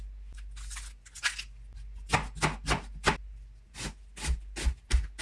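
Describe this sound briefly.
Chef's knife dicing an onion on a plastic cutting board.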